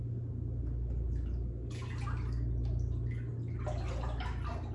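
Water splashing and sloshing in a small tank as a hand moves about in it, in short irregular patches, over a steady low hum.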